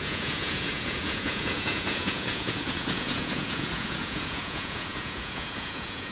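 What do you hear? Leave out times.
Freight cars of a long mixed train rolling past at speed: steel wheels rumbling and clattering over the rails.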